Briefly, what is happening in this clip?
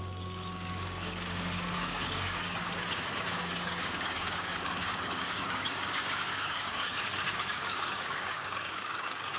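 A G13 Jagdpanzer tank destroyer driving: its engine running steadily under the noise of its steel tracks.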